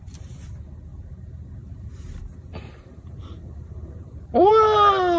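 A cat meows once near the end: a single call about a second long that rises and then falls in pitch. Before it, only a low steady hum and a few faint clicks.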